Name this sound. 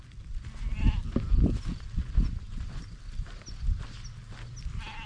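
sheep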